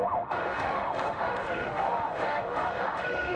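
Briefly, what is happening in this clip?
A protest crowd shouting and chanting.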